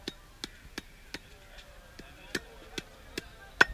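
Meat cleaver chopping mutton leg pieces on a round wooden chopping block: a run of sharp chops about three a second, a short pause, then more strikes with the heaviest blow near the end.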